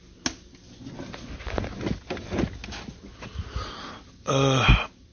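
Light knocks, taps and rustling as an electric skateboard is handled and turned over, with a sharp click under half a second in. About four and a half seconds in, a man gives a short low hum.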